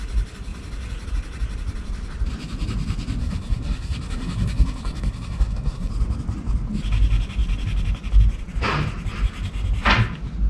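Coloured pencil scratching rapidly back and forth on paper as areas are shaded in, with two louder strokes near the end.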